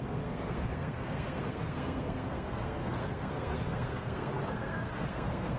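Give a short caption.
Boat engines running, a loud steady rumble with no pauses.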